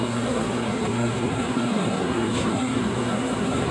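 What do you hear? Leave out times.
Steady mechanical hum with a low, even drone.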